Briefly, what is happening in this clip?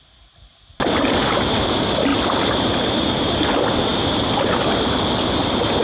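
Water splashing and sloshing as a person swims and another wades through a shallow river pool, over a steady high-pitched drone.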